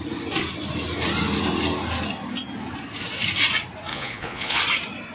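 Paper rustling and crinkling in short, repeated crackles as a burger is wrapped by hand, over a steady low background rumble.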